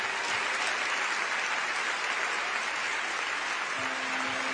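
Large audience applauding steadily, a dense wash of clapping.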